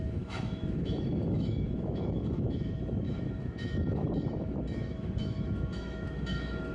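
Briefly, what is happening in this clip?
Norfolk & Western 611 J-class 4-8-4 steam locomotive and its passenger cars rolling slowly on the rails.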